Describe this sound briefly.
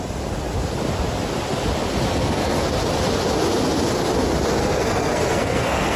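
Ocean surf: small waves breaking and washing up a sandy beach.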